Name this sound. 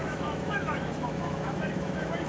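motorcycle engine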